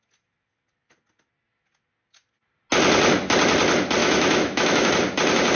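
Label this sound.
rifle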